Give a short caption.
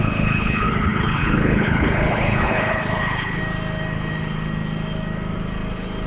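A petrol generator and wood chipper running steadily.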